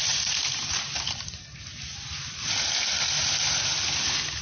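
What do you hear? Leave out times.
A small fire of dry leaves and dry grass burning, crackling and hissing.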